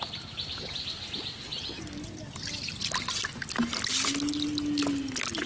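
Live catfish wriggling and slapping in shallow water in a plastic basin: small splashes and dribbling water, getting busier in the second half. A high steady tone sounds briefly near the start, and a low hum-like tone about three and a half seconds in.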